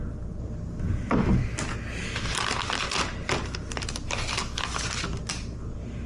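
Small plastic packaging crinkling as it is handled, a run of sharp crackles from about a second in until shortly before the end.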